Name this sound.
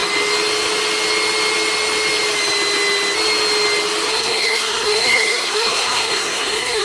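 belt sander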